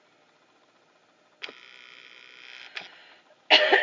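Camera lens zoom motor whining steadily for about two seconds as it zooms back out, starting suddenly after a near-silent moment. Near the end, a woman clears her throat loudly.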